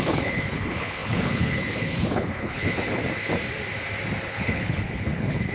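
Case IH 8230 combine running while harvesting corn: a steady engine and machinery drone with a constant high whine.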